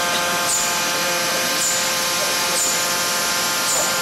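Forging machine running: a loud, steady mechanical hum with several steady tones, and a short high chirp repeating about once a second.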